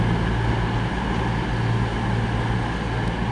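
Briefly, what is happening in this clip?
A diesel train at the station, its engine running with a steady low hum.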